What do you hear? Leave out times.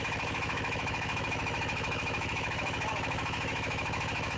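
Floating fish-feed pellet extruder running steadily and loudly: a constant low mechanical drone with a steady high whine on top, with no change in speed or load.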